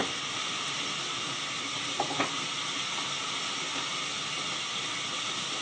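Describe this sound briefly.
Belt-driven vertical band saw cutting a slab of jackfruit wood.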